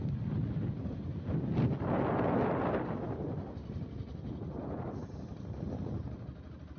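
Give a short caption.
Wind buffeting the microphone in gusts.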